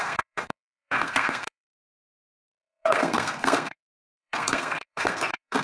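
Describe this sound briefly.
Applause with scattered hand claps, heard in a dozen choppy bursts with the sound dropping out completely between them.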